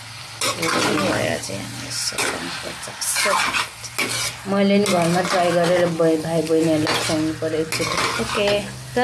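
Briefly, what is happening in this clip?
A metal spatula stirs and scrapes strips of raw green mango in a nonstick kadai, with repeated knocks of the spatula against the pan and sizzling oil. The scrapes sometimes have a squeaky, wavering pitch.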